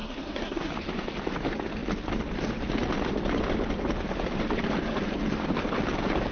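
Mountain bike with Maxxis Forekaster knobby tyres rolling over a soft, muddy, rutted forest track: a steady rumble with scattered small clicks and rattles, and a brief hiss near the end.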